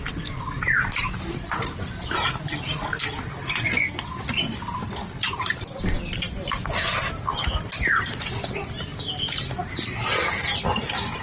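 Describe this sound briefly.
Chickens clucking, with faint scattered clicks and mouth sounds from eating rice by hand.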